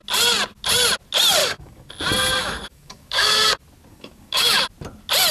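Cordless driver driving screws into a plastic underbody splash shield in about nine short trigger pulls. Each time the motor whirs up and back down in pitch, and one longer run comes near the middle. The screws are only being started, not tightened down.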